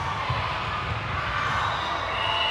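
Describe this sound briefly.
Volleyballs thudding irregularly on a hardwood gym floor, with indistinct voices of players and spectators.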